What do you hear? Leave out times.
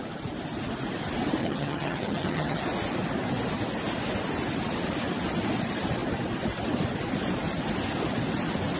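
Muddy flash-flood water rushing down a street in a fast torrent, a steady loud rush of water.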